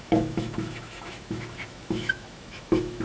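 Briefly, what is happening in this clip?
Marker pen writing on a whiteboard: a few faint, short strokes with brief pauses between them.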